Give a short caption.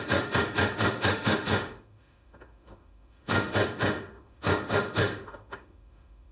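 Hammer striking a deep socket used as a driver, punching a new bearing into the lower-unit gearcase of a 1963 Johnson 40 hp outboard until it seats.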